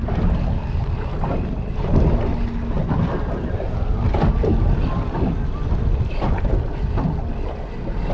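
Wind buffeting the microphone over small waves slapping against the hull of a small boat, with irregular short splashes.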